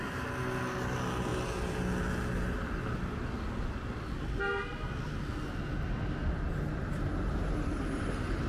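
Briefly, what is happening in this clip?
City street traffic: a steady low rumble of passing cars.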